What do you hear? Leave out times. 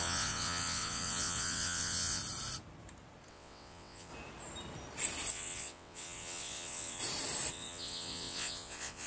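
Aerosol carburetor cleaner sprayed through a thin extension straw into a lawn-mower carburetor's passages to clean them.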